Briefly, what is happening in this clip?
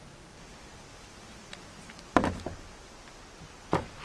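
NAC 20 V cordless jigsaw running free with the blade out of the wood.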